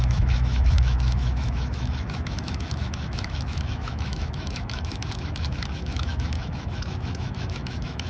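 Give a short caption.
Hand-drill fire by friction: a honeysuckle spindle with a goldenrod bit, spun back and forth between the palms, grinds into a white pine fireboard with a continuous rubbing, scraping sound.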